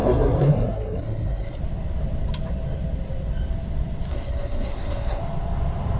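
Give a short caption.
Running noise of an E4 series MAX Shinkansen at speed, heard from inside a lower-deck seat.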